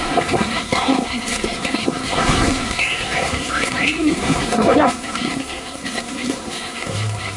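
Lions feeding on a warthog carcass: quiet chewing and tearing of meat, with a short low growl about four and a half seconds in.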